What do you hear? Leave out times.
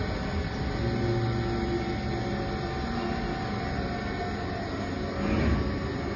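Dugard Eagle 850 vertical machining center running.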